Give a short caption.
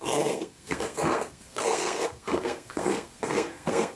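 Long fingernails tapping and scratching on a fabric makeup bag, in rapid, uneven strokes with a few brief pauses.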